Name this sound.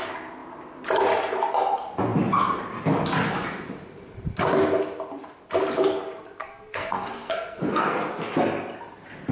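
splash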